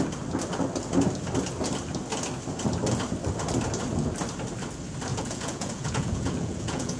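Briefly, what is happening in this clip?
Steady rain falling.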